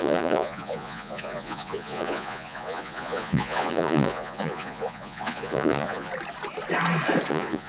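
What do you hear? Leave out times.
Small waves lapping and splashing softly against shoreline boulders, with scattered small knocks.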